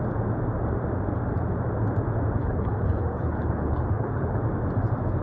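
Steady low hum and hiss, with faint light ticks now and then.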